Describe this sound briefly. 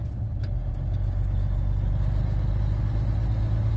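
Volvo VNL780 semi truck's diesel engine heard from inside the cab as the truck pulls away and drives on.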